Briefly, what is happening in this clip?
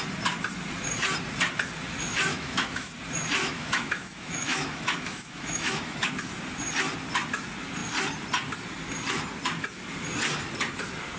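Paper cup forming machine running: a continuous mechanical clatter of rapid, repeated sharp clacks from its rotary turret and cup-forming stations.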